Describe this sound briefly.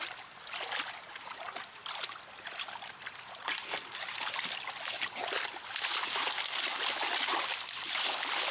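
A dog wading and splashing in a plastic kiddie pool, churning and sloshing the water.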